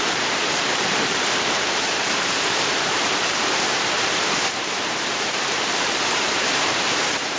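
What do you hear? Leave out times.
Marble-sized hail and heavy rain pelting the ground in a dense, loud, steady hiss.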